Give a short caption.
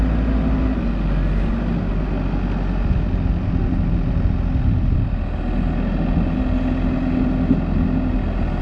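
Heavy vehicle engine running steadily while lumber is loaded onto a flatbed, its note shifting a few times.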